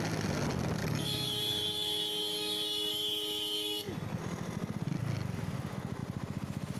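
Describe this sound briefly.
Motor scooter being ridden through traffic, its engine note rising and falling as it speeds up and eases off, under steady rushing noise.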